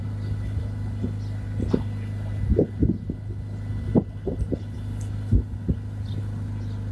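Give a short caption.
An engine running steadily with a low hum, with scattered dull knocks over it.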